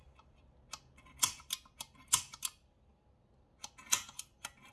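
Sharp metal clicks and taps of a center punch marking the drill points on a fender-mount bracket, coming in two quick clusters.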